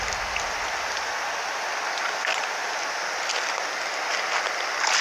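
Steady outdoor hiss of riverside water ambience, with a few faint ticks. The noise grows louder and rougher near the end.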